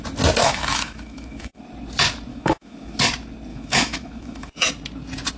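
Kitchen knife cutting a green bell pepper on a plastic cutting board: a longer cutting sound near the start, then six sharp knocks of the blade hitting the board.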